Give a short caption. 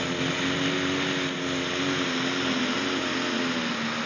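Turbocharged diesel engine of a Pro Stock pulling tractor running hard under load on a pull.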